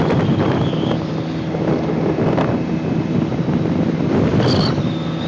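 A 2009 Genuine Stella scooter's 150cc two-stroke engine running steadily while riding at road speed, with heavy wind noise buffeting the microphone.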